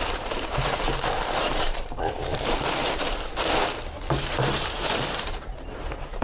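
Thin clear plastic bag crinkling and rustling as it is handled and a pair of slippers is pulled out of it, in irregular crackles that die down about five and a half seconds in.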